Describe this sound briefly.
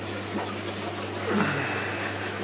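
Aquarium air bubbling and water splashing from airstones and sponge filters, over a steady low electrical hum of aquarium equipment.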